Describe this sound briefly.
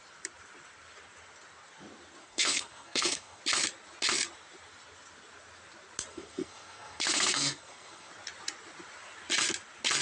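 Airsoft electric gun (AEG) gearbox test-firing on semi-auto.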